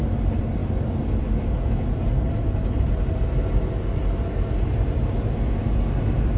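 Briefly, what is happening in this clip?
Trabant 601 driving, heard from inside the cabin: its two-stroke two-cylinder engine running steadily under road and tyre noise. The car has a rattle somewhere ('irgendwas klappert'), which the owner suspects may be a wheel bearing.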